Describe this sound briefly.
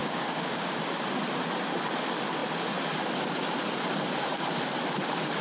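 Steady rush of a small trout stream pouring over a rock ledge in a low cascade, running high and muddy after a thunderstorm.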